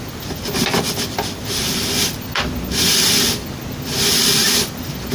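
A hand rubbing and sliding over the clear plastic lid of a food dehydrator. There is a sharp click near the middle, then several scraping rubs, each under a second long and about a second apart.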